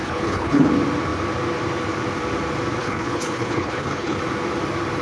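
Steady hum and hiss from an induction cooktop running under a kadhai of hot frying oil, with a brief soft sound about half a second in.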